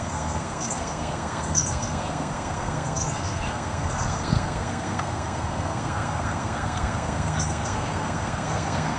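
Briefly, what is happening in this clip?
Marsh ambience of wild birds chirping and calling.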